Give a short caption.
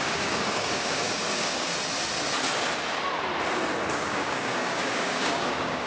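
Featherweight combat robots fighting: a loud, steady mechanical din of drive motors and weapons, with repeated clattering knocks as the robots hit each other and the arena walls.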